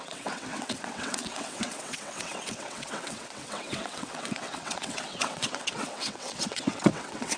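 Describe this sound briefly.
A horse trotting: faint, uneven hoofbeats.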